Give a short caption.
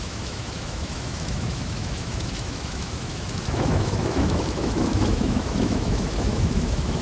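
Steady rain with low rolling thunder that swells and fades.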